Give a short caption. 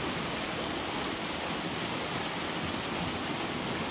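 The River Conwy rushing through rocky rapids in a narrow gorge: a steady, unbroken roar of whitewater.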